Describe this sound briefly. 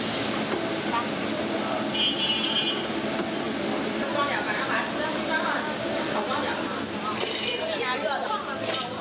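Beef meatballs deep-frying in a large vat of bubbling oil, a steady sizzle, with people's voices chattering around it.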